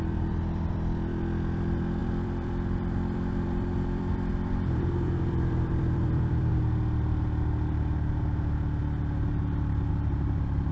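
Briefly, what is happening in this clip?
Ducati motorcycle's V-twin engine running at road speed, with wind rush on the helmet microphone.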